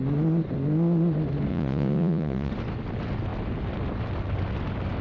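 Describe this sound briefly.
Can-Am Maverick X3 X-RC Turbo RR's turbocharged three-cylinder engine, tuned to about 200 hp and running through an HMF single exhaust, revving up and easing off again and again under hard driving.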